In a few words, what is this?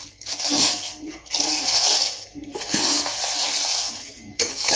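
stirring chillies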